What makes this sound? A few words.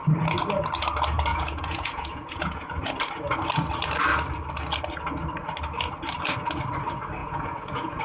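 plastic packaging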